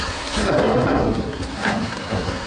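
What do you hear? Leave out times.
Rain falling on the van's sheet-metal body, with about half a dozen irregular knocks and thumps from work on the roof.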